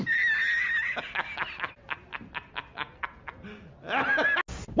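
A man laughing heartily: a high drawn-out cackle, then a quick run of about five 'ha' pulses a second that fades, and another burst of laughter near the end.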